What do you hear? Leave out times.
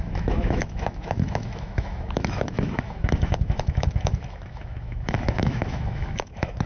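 Blank gunfire from WWII-era rifles and machine guns: many sharp shots near and far at irregular intervals, some single and some in quick automatic bursts.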